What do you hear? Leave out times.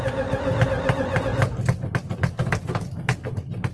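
Gasoline engine running roughly on diesel fuel.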